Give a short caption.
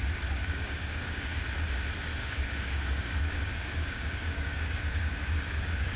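Yamaha Fazer 250's single-cylinder engine running steadily while riding at speed, under heavy wind rumble on the microphone.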